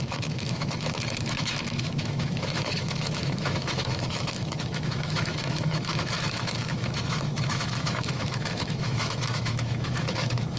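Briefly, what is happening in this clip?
Two whitetail bucks eating from a feed pan close to the microphone: a dense run of crunching and clicking from their chewing and their muzzles working the feed.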